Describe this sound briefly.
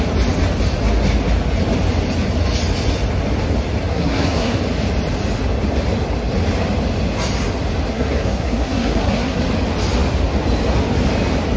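Freight train of enclosed autorack cars rolling past: a steady rumble of steel wheels on rail, with short high-pitched wheel squeaks here and there.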